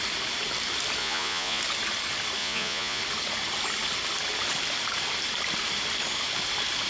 Hualong Ln., 五城村 Yuchi Township - In the woods
Small streams, Cicada sounds, Bird sounds
Zoom H2n MS+XY
Yuchi Township, 華龍巷43號, 5 May, 15:01